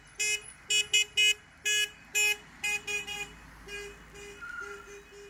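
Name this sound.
car horn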